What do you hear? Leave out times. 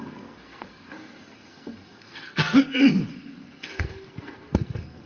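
A congregation settling into their seats in a large hall.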